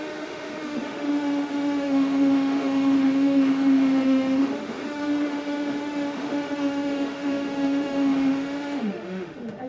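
High-powered countertop blender running loud, blending a thick green smoothie of leafy greens, fruit and milk. Its motor steps up in speed about a second in and holds a steady whine. Near the end it is switched off and winds down with a falling pitch.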